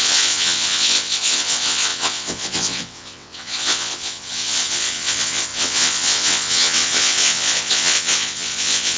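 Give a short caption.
Thin plastic gift wrapping crinkling and rustling as hands work at it to open a parcel.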